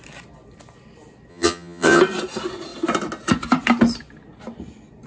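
Plastic lid being put on and closed onto a Thermomix TM6 mixing bowl. There is a sharp click about one and a half seconds in, then a run of clicks and knocks lasting about two seconds.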